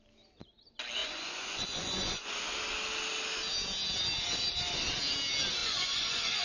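Small corded electric circular saw cutting into the end of a wooden ox-cart axle: it starts about half a second in, runs steadily under load with a brief dip a little later, and stops just before the end.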